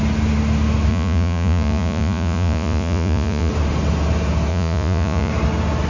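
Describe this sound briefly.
The Cummins QSC diesel engine of a Hyundai R320LC-9 33-tonne crawler excavator running steadily at constant speed.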